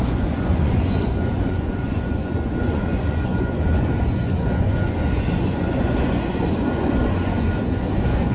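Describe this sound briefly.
Double-stack intermodal well cars rolling steadily past on the rails, a continuous loud rumble and clatter of wheels and car bodies, with a thin steady high squeal running through it.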